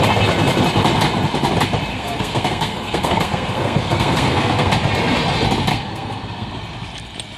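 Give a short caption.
Passenger coaches of an express train rolling past, their wheels clattering rhythmically over the rail joints.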